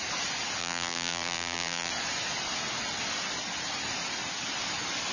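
Heavy rain falling, a dense, even hiss that holds steady throughout.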